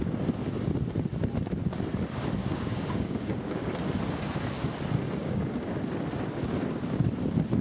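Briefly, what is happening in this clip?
Wind buffeting the microphone aboard a sailboat under sail, with sea water rushing along the hull.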